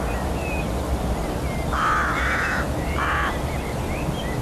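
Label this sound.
crow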